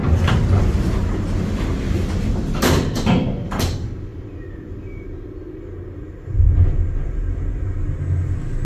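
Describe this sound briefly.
Lift doors sliding shut on a hydraulic elevator, with three knocks as they close.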